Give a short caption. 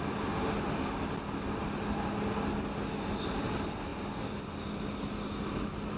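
Cabin noise inside an X10 electric multiple unit running at speed on the commuter line: a steady rumble with a constant low hum.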